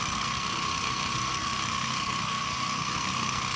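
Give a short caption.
Portable generator's air-cooled engine running at a steady speed, with a steady high whine over the engine note.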